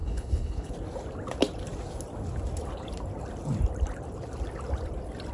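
Small waves lapping at a lakeshore, with low wind rumble on the microphone. There are scattered small ticks and one sharp click about one and a half seconds in.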